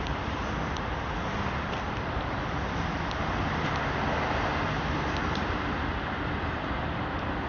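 Steady hum of distant road traffic, with a few faint ticks.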